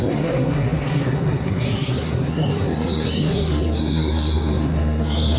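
Several songbirds singing and calling in short chirps and whistles over a steady low rumble.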